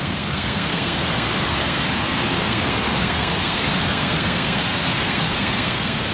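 Steady rushing of water from mountain cascades running full and overflowing.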